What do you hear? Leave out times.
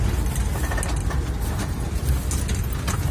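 Steady low rumble of a motor vehicle running, with frequent small rattles and clicks.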